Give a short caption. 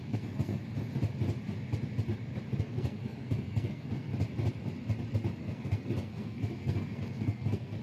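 Freight train of tank wagons rolling past: a steady rumble with a fast, unbroken clatter of steel wheels on the rails.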